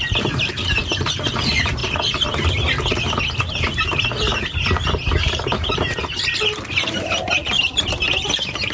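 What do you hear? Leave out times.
A pen of young chickens peeping shrilly and continuously, many cheeps overlapping, with a few low bumps.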